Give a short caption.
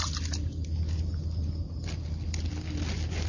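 Crinkling and rustling of handled packaging in a few short bursts.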